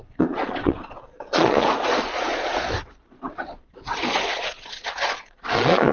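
A cardboard box of a building-block set being opened by hand: several bursts of cardboard and plastic packaging rustling and scraping, with a louder bump about five and a half seconds in.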